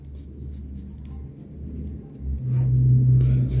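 Blue ballpoint pen scratching across paper as a word is written out by hand. A low steady hum comes in about halfway through and grows louder.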